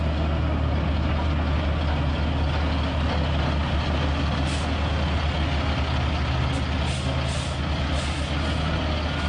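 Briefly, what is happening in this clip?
Caterpillar 3126 inline-six turbo diesel of a Sterling L7501 dump truck running.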